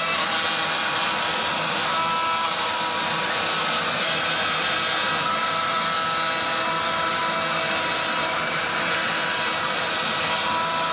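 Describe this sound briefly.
Genmitsu ProVerXL 4030 CNC router milling a pocket in maple plywood: the spindle and end mill cut steadily while a vacuum nozzle draws off the chips. A steady hiss sits under several held whining tones, which change pitch a few times as the machine changes its moves.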